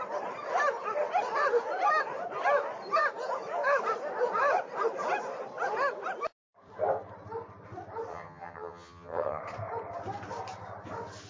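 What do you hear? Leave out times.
A litter of kittens mewing nonstop, many small high cries overlapping.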